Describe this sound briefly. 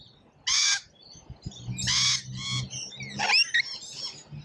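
Noisy miners and rainbow lorikeets calling at a feeder: a busy, irregular stream of short, sharp chirps and squawks, many sliding quickly up or down in pitch.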